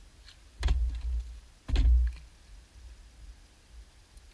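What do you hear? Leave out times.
Knocks and thumps on the hull of a small open boat as someone shifts about and handles gear, over a low rumble.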